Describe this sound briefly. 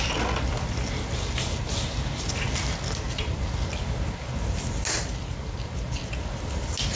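Unboxing handling sounds from a smartphone and its packaging handled by gloved hands: a handful of sharp clicks and taps.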